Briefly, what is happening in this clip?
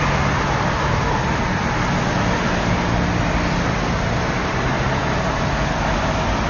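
Steady road traffic on wet pavement: tyre hiss and engine hum of passing cars, vans and buses.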